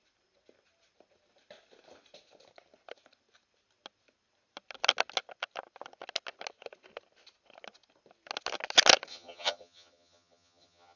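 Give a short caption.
Siberian husky puppies scampering and tussling on a hard floor.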